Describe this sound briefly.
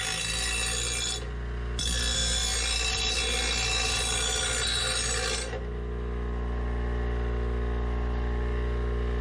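Bench grinder motor humming steadily while a steel mower blade is pressed against the spinning wheel to sharpen its dull edge, a harsh grinding rasp with each pass.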